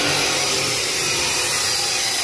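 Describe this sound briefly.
Abrasive chop saw running.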